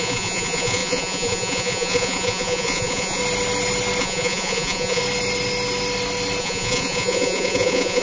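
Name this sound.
helicopter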